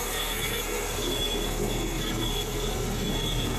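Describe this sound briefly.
Machinery of a cable extrusion line running in a factory hall: a steady whirring noise over a low electrical hum, with a thin high whine that flickers on and off.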